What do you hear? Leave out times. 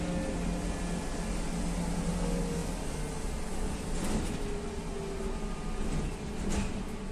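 Cabin noise inside a SVARZ-MAZ-6275 trolleybus under way: deep road rumble and the hum and whine of the electric drive.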